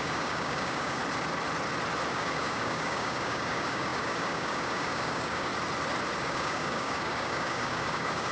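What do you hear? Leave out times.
JNR DD51 diesel-hydraulic locomotive, with twin V12 diesel engines, running steadily as it stands.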